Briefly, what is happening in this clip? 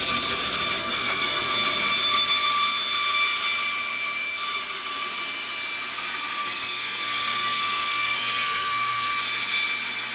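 Bandsaw cutting through the hard plastic shell of a ski boot, running steadily with a high whine.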